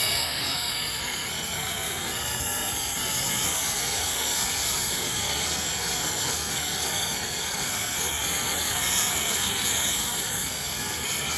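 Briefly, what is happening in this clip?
Police helicopter's turbine engine running on the ground: a loud, steady rushing noise that does not change.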